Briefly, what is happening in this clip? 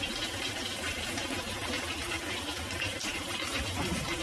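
Cream carbonara sauce simmering in a frying pan and pasta boiling in a pot beside it: a faint steady bubbling with small pops, broken by a couple of sharp clicks.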